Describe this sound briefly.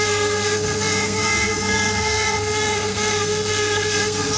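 CNC router spindle running at a steady high-pitched whine while its tapered carving bit cuts a relief pattern into wood, with a constant hiss of cutting over it.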